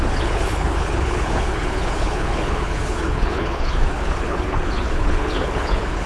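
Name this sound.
ambience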